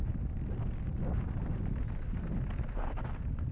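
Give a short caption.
Wind buffeting a helmet-mounted camera's microphone at riding speed, a steady heavy rumble, with tyres crunching over loose gravel and stones in scattered clicks and crackles.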